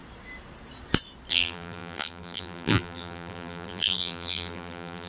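Eating and plate-handling noises from pizza eaten by hand: three sharp clicks and knocks about a second apart, the third deeper and heavier, with short crackly rustles between them and one more about four seconds in.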